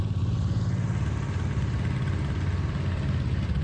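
Vintage John Deere row-crop tractor engine idling steadily.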